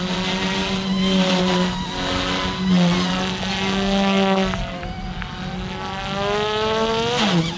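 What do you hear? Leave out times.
OMPHobby M1 small electric RC helicopter flying: a buzzing whine from its motor and rotors, its pitch dipping and recovering again and again as it manoeuvres. Its higher overtones sweep up and down as it passes.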